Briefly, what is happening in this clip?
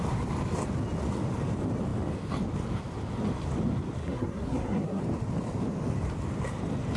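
Inline skate wheels rolling over rough street asphalt in a steady rumble, with wind on the microphone.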